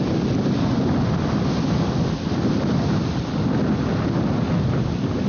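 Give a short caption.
Wind buffeting the microphone: a loud, steady, rumbling rush with no pauses.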